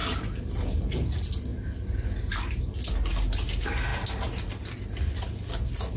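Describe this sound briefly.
Water splashing and pouring as a person bathes.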